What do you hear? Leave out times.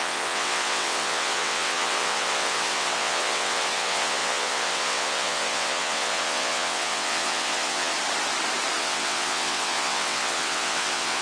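Mountain stream rushing in white water down a cascade over rock slabs, a steady, unbroken rush of falling water.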